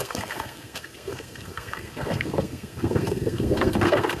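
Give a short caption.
Shallow water sloshing and splashing as a person wades and handles plastic bottle traps, with scattered short knocks of hollow plastic against plastic.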